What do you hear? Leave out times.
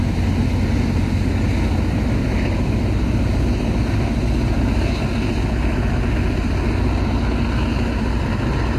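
Loram RG-404 rail grinder grinding the rail: a loud, steady roar of engines and grinding stones.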